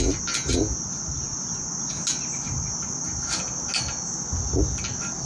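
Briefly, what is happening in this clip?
Insects buzzing steadily at a high pitch.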